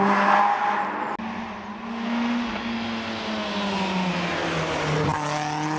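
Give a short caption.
A Peugeot 106 rally car's engine accelerating hard: the revs climb, fall back at each upshift and climb again.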